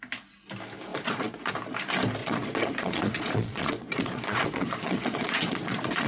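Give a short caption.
Plastic spatula stirring a slime mixture of purple glue, white foam and small beads in a plastic bowl.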